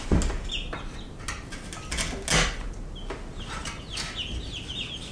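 A freshly sharpened wood chisel paring a notch in a pine board: a few crisp cuts, the loudest about two and a half seconds in. Chickens cluck in the background.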